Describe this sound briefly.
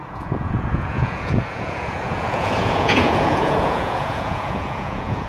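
Road traffic: two vehicles pass, each a rise and fade of tyre and engine noise.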